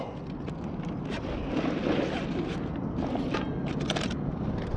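Steady low rumble with scattered light clicks and rustles of fishing gear being handled close to the microphone as pliers are dug out.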